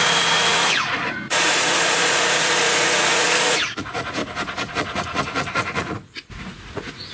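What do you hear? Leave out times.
Corded circular saw running and cutting through two-by-six lumber, loud and steady.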